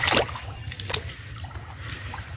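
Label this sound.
cast net splash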